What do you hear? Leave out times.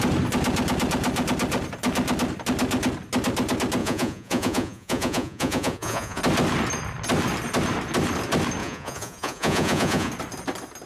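Truck-mounted heavy machine gun firing in several bursts of rapid, evenly spaced shots.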